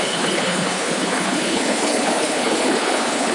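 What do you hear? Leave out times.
Steady rushing noise of railway station ambience, with no single distinct event.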